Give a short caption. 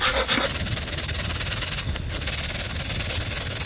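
Hand sanding of a small brass ring part with a blue abrasive: irregular scratchy rubbing strokes on metal.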